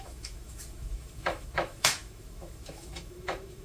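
A few soft, scattered clicks and ticks over low room hum as hands bear down on a Cricut EasyPress heat press during its timed press.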